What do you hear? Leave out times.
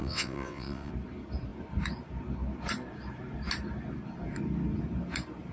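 S Pen stylus tapping on the glass touchscreen of a Samsung Galaxy Note 9: about eight sharp clicks at uneven intervals.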